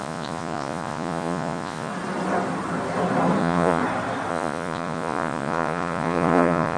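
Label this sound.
distant traffic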